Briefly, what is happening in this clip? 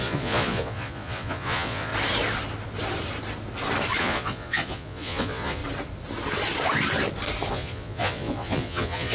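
Fabric of a Wellensteyn Schneezauber winter jacket being torn: faint, irregular rasping strokes of uneven length with a few sharp clicks.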